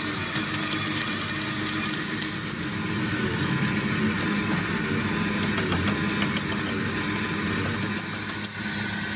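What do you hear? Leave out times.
A steady engine drone throughout.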